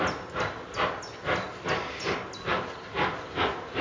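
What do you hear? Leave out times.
Steam locomotive working hard.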